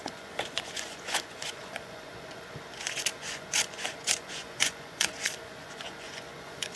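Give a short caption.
Scissors cutting through fabric: irregular short snips.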